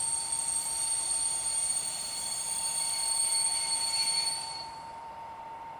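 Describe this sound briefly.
High-pitched metallic brake squeal from a class 460 electric multiple unit as it slows to a stop. The squeal holds steady pitches.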